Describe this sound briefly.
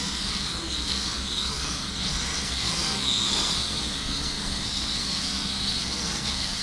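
Small indoor quadcopter's motors whining as it flies, the high pitch continually wavering up and down as the throttle and motor speeds change.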